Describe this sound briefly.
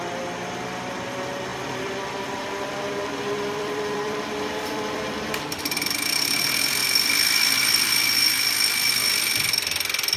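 A machine running, its hum rising slowly in pitch.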